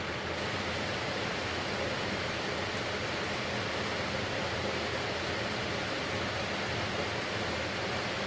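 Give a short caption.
Fisher & Paykel AquaSmart top-load washer spinning its wash basket: a steady rushing noise with a faint hum running under it.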